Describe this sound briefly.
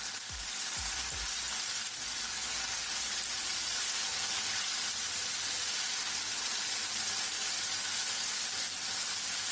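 Flour-coated chicken pieces deep-frying in a pan of hot oil, a steady sizzle.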